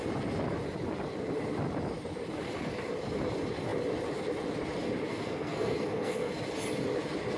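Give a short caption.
Express passenger train running, heard from inside a coach: a steady rumble and clickety-clack of wheels over the track, with wheel squeal as the train rounds a curve.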